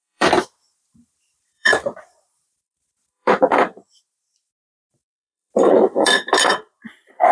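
Small glass baking dishes clinking and knocking as they are handled and set down on a kitchen counter: a few separate clinks, then a quick run of several clinks and knocks near the end.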